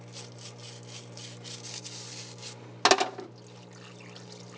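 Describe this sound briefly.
Solvent parts washer with its pump humming steadily while solvent runs and splashes over metal bandsaw parts in the tub. Several sharp knocks of the parts against the tub.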